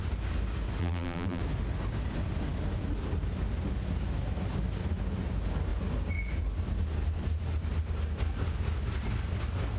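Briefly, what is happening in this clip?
Freight cars of a long CN mixed freight train rolling past close by: a steady rumble of steel wheels on rail.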